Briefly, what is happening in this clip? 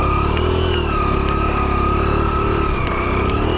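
Small motorcycle engine running at low speed as it rides over a rough, rocky trail.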